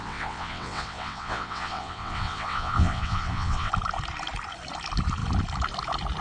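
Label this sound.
fountain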